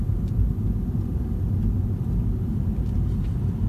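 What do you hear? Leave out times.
Tyre and road noise inside an electric Tesla's cabin at expressway speed: a steady low rumble with a few thumps from the road surface.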